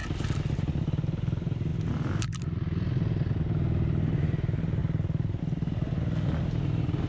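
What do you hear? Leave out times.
Dirt bike engines running at low revs, with brief revs and a few sharp knocks and clatter.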